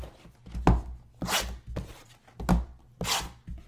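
Shrink-wrapped cardboard trading-card hobby boxes being handled and set down on a table mat: about five separate dull thuds and knocks, the heaviest near 1 s and near 3 s in.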